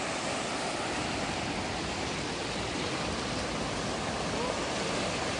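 Small sea waves breaking and washing onto a beach: a steady rush of surf.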